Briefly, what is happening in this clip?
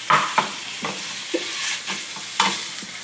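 Italian sausage and garlic frying in olive oil in a small skillet, a faint steady sizzle, while the meat is stirred and broken up in the pan. Scattered sharp clicks of the utensil against the pan.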